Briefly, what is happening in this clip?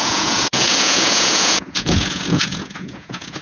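Household handling sounds: a few sharp knocks.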